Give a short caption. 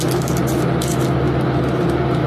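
Baking paper crinkling and scraping in light, scattered clicks as puff pastry strips are handled and twisted on it, over a steady low hum.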